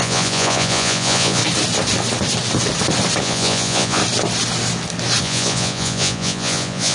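A rolled diamond painting canvas being rolled back by hand to make it lie flat: continuous rustling and crinkling, with many small scattered clicks.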